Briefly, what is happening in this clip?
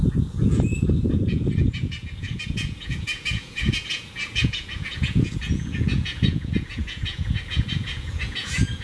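Great egret fledglings begging at the nest with rapid, chattering clicks, a dense ticking run that goes on almost without a break.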